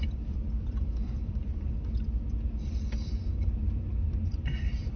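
Steady low rumble of a pickup truck's engine idling, heard inside the parked cab, with a few faint ticks.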